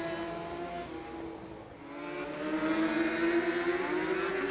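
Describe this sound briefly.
Race motorcycle engines accelerating out of corners.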